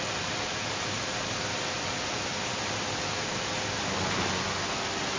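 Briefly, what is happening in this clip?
Wind rushing over a handlebar-mounted phone's microphone on a moving dirt bike, a steady loud hiss, with the bike's engine note faint beneath it.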